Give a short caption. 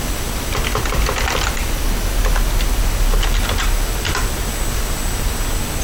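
Typing on a computer keyboard.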